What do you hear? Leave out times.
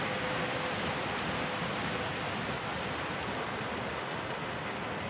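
Floodwater rushing down a swollen, muddy river: a loud, steady rush of turbulent water.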